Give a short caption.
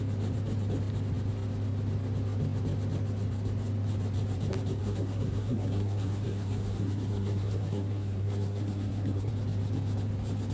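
Crayon rubbing back and forth on paper as a page is coloured in, faint and scratchy, over a steady low hum.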